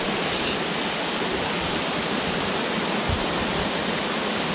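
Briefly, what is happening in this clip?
Small mountain brook running over rocks: a steady rush of water.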